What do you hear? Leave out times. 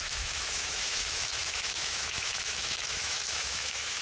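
Lamb offal, potatoes and onions sizzling in a saj pan over a wood fire. The sizzle steps abruptly louder and quieter several times. In the last part wooden spatulas stirring the food make scattered clicks.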